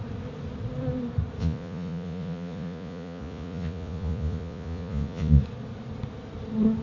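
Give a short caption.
A colony of African honey bees buzzing steadily, disturbed and flying around off the comb. A few short sharp knocks and clicks sound over the hum.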